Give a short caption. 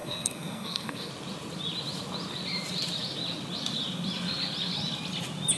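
Japanese white-eyes giving thin, high contact calls: many short chirps scattered throughout.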